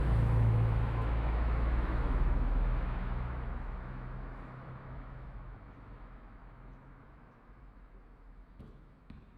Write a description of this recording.
In front of the temple, Traffic sound, play basketball, Binaural recordings, Sony PCM D100+ Soundman OKM II